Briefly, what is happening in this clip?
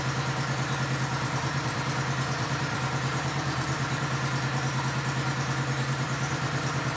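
Kawasaki Vulcan 1700 Voyager's V-twin engine idling steadily through a Vance & Hines aftermarket exhaust, just after being started.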